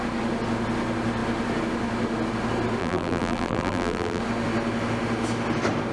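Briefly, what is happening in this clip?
R160 subway train standing in the station with its doors open, its ventilation and onboard electrical equipment giving a steady hum with several fixed tones.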